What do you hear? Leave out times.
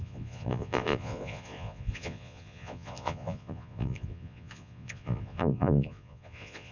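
Irregular knocks and thumps on a wooden outrigger boat as a smouldering coconut husk is handled to start a grilling fire.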